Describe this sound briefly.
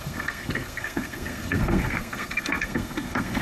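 Muffled, irregular clicking, tapping and occasional knocks heard underwater through a camera housing: crabs inside a trap shifting and scraping against the wire mesh and bait cage.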